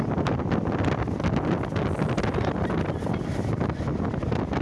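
Wind buffeting the microphone inside a moving car with its side window open, over steady road and engine noise.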